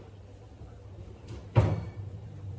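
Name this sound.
knock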